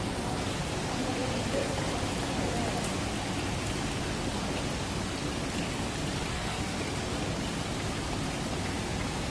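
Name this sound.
flowing water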